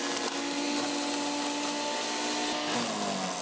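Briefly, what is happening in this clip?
A small Harbor Freight wood chipper running and shredding fresh moringa branches, with crunching and splintering of wood over the motor's steady hum.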